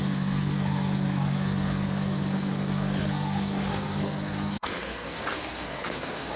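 Steady high-pitched insect chorus in the background. A low steady hum runs under it and stops abruptly about five seconds in, followed by scattered faint clicks.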